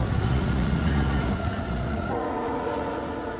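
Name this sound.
train horn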